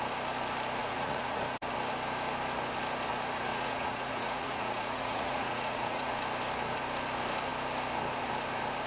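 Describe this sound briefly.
Predator 4000 generator's 212 cc single-cylinder engine running steadily on propane fed through gas-grill valves, under an electrical load of about 1,350 watts.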